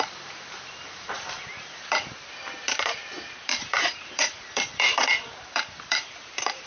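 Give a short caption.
Perforated metal skimmer ladle stirring cooked rice pilaf in a large metal pot, clinking and scraping against the pot's sides in repeated runs of quick clinks.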